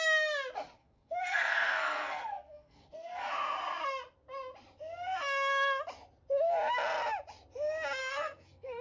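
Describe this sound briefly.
Baby crying: a long run of loud, high wails broken by gasps and a couple of breathier sobs.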